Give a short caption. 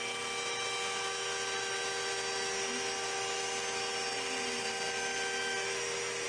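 CNC router spindle milling padauk hardwood, mixed with the steady rush of a shop vacuum hose held beside the cutter.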